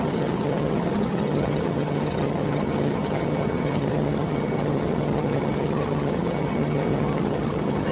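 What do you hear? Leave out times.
Flight-deck noise of an Airbus A320-family airliner on its landing rollout.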